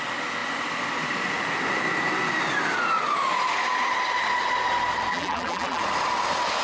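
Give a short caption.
Diesel multiple-unit trains on the platform line.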